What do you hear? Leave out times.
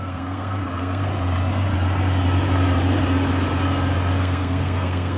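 Ferrari Testarossa's 4.9-litre flat-12 engine running at low revs as the car rolls slowly past, growing louder as it passes close and fading as it pulls away.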